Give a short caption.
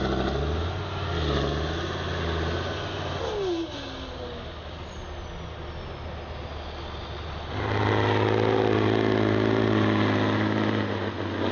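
Heavy off-road trial truck's engine running hard.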